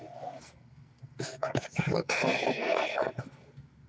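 A man's voice speaking briefly, with cardboard rubbing as the slip-off lid of a trading card box is lifted off.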